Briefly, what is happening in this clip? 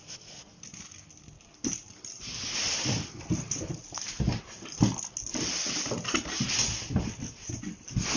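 A house cat at play: scattered light taps and thumps of paws and a toy ball on a wooden floor and rug.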